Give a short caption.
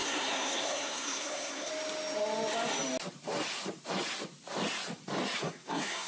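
Vacuum cleaners running. The first is a loud, steady whine with a high tone.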